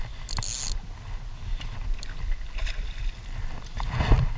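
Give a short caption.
Fly line being stripped in by hand while playing a hooked fish, with short hissing swishes of line.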